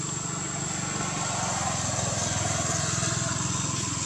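A small engine running with a steady pulsing low drone that swells a little in the middle and eases again, like a motor passing, over a thin steady high whine.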